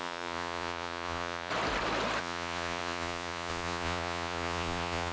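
Clear mountain creek water rushing steadily over rocks, close to the microphone: a loud, even hiss of running water.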